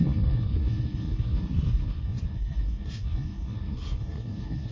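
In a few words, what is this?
wind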